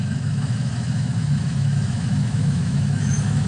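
A steady low hum, with no words or distinct events over it.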